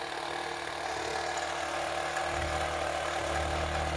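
Small single-cylinder engine of a mini tiller running steadily on its newly replaced carburetor, just after being started. Its note gets fuller and heavier about two and a half seconds in.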